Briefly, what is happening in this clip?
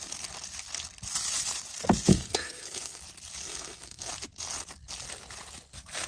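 Aluminium foil crinkling and crackling as it is folded and crimped by hand around a whole fish.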